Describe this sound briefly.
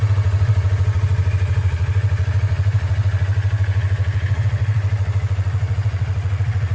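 Yamaha YZF-R25's 249 cc parallel-twin engine idling steadily.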